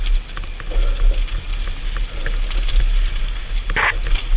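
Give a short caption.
Mountain bike riding down a rough rocky trail, recorded from a helmet camera: steady wind rumble on the microphone with the bike's rattling and knocks over rocks and roots.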